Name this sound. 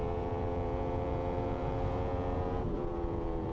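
motorcycle engine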